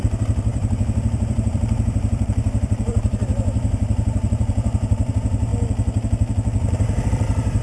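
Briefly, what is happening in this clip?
Polaris Sportsman 400 ATV's single-cylinder four-stroke engine revving up and down under throttle.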